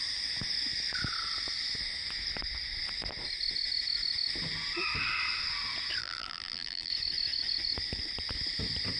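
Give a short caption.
A steady, high-pitched drone of insects in a monsoon forest.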